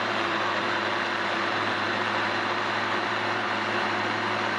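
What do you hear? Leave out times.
Electric countertop blender running at full speed, chopping chopped carrots in water down to a pulp. The motor starts abruptly and runs on steadily with a loud hum.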